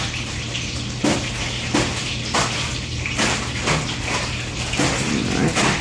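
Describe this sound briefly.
Water running steadily.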